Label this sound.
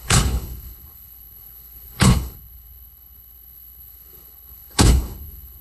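yarn skein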